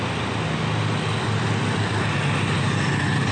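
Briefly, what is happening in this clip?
Road traffic: car and motorbike engines and tyre noise.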